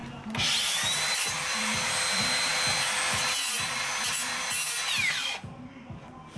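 Makita circular saw spinning up and cutting into a timber beam for about five seconds. It is then released and winds down with a falling whine.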